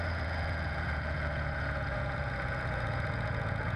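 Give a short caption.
1978 Honda GoldWing GL1000's flat-four engine pulling the bike along the road under wind and road rush.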